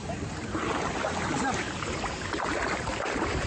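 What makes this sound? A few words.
inflatable kayak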